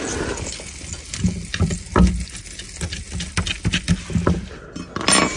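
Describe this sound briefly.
Cooking at a portable gas stove: pan, lid, utensils and containers clinking, knocking and clattering as they are handled.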